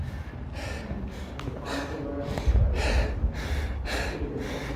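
A person breathing hard in quick, even breaths, about two a second, close to the microphone: out of breath after a hard workout. A brief low rumble of the phone being handled about three seconds in.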